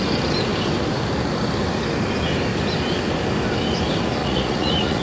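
Steady low outdoor background noise, with faint short bird chirps coming in about halfway through.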